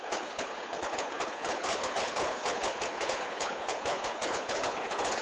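Fireworks display: a dense, unbroken barrage of rapid bangs and crackling from many shells bursting at once, loud throughout.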